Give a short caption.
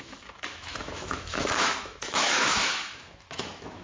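Adhesive-backed plastic film being peeled off a lithium battery pack's plastic cell holder, ripping loose in about seven sharp, noisy bursts as the glue lets go.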